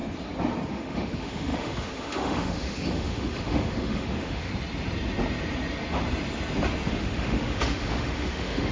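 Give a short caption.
Soviet-era ER2 electric train rolling slowly through the depot tracks, with a steady low rumble and scattered clicks as its wheels cross rail joints.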